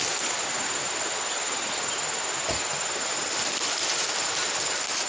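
Steady high insect drone over a forest hiss, with a few brief ticks or rustles, the clearest just after the start and near the end.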